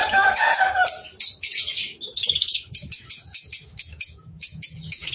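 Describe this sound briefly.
Small cage birds chirping and fluttering in an aviary, with quick wing flaps and light knocks.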